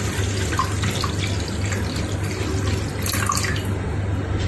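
Thin fermented kanji liquid dripping from a glass bottle into a glass bowl as the pour tails off. A few separate drips fall, the clearest about three seconds in.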